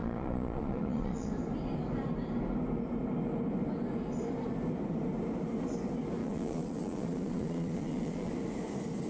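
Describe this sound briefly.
Six-car Tokyu Meguro Line electric train running into an underground platform and braking. A heavy rumble of wheels and motors carries steady whining tones.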